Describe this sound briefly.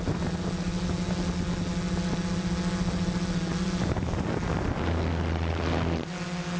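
A quadcopter's Multistar 2212 920kv brushless motors and 12-inch carbon-fibre propellers whirring steadily in flight, heard from the onboard camera, with the pitch shifting a few times.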